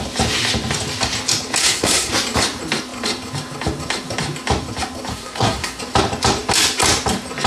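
Dual 1225 turntable's changer mechanism worked by hand: the plastic cam gear and steel levers clicking and rattling irregularly as the gear is turned to spread fresh grease in its groove. A steady low hum runs underneath.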